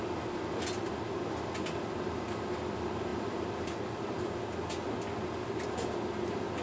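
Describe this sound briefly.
Hoover Link X Care HLX C10DRGR condenser dryer running a Lingerie cycle: a steady drum-and-fan drone with a constant hum, with scattered light clicks throughout.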